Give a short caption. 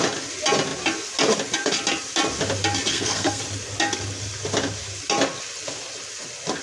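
A metal ladle stirring and scraping in a large aluminium pot with many quick clinks, while the food in it sizzles as it fries.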